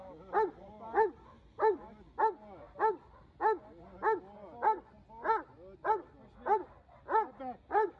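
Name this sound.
dog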